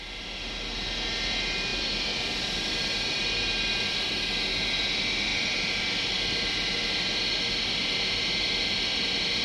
Leipzig Hbf - train engine closeup
waiting for my train. idle IC engine, then the train slowly moves away.
(tech note: olympus LS5)